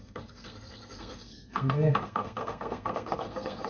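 Stiff nylon brush scrubbing a bicycle's front derailleur cage and chainring wet with degreaser: bristles rubbing on metal in quick strokes.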